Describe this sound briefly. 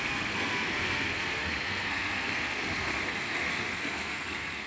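Sea surf washing onto a rocky shore.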